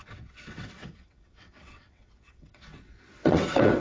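A small spatula scraping softly as it smooths body filler into the neck joint of a wooden decoy, then a louder scraping and rubbing for about a second near the end.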